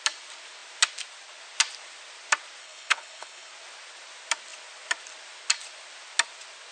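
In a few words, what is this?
knocking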